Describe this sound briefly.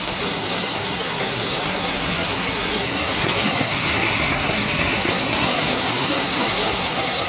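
Steady rush of wind buffeting a motorcyclist's helmet-mounted camera microphone at road speed, with the motorcycle's engine and tyres under it.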